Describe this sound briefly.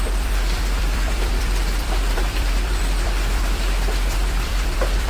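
Steady, even hiss like light rain, with a few faint scattered ticks and a constant low electrical hum underneath.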